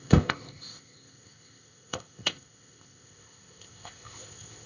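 A spoon knocking against the pot of fish curry, two quick knocks near the start and two more about two seconds in, with a faint sizzle from the pot between them.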